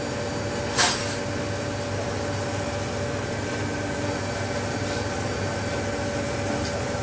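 Steady machine hum holding a few constant tones, with one sharp knock about half a second in.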